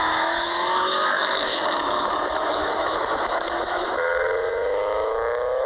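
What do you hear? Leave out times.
Recorded car engine sounds played by a car-sound quiz app.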